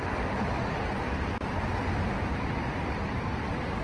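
Steady rushing ambient noise, with a brief dropout about one and a half seconds in.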